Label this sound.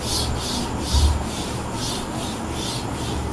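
chalkboard eraser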